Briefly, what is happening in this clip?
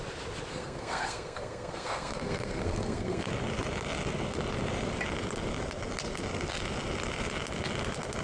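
Wood fire crackling.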